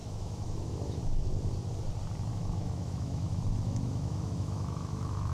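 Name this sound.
engine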